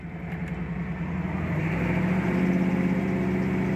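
The 1967 Camaro's fuel-injected 6.0-litre V8 pulling under acceleration. It starts quieter, grows louder over the first two and a half seconds or so, then holds a steady drone.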